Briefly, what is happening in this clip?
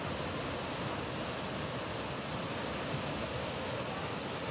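Waterfall pouring down a rock face into a pool: a steady, even rush of falling water with a constant high hiss over it.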